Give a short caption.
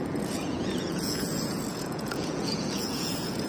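Steady rustling and rubbing of a jacket sleeve brushing against a body-worn camera's microphone.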